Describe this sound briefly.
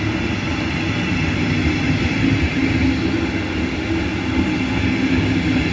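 CFL series 4000 electric locomotive running through the station at the head of a rake of double-deck coaches.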